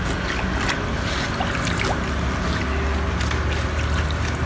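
Water sloshing and splashing in a plastic basin as boiled bánh chưng cakes are washed by hand, with scattered small splashes and knocks over a low steady rumble.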